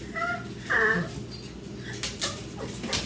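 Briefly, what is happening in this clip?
A small dog whimpering.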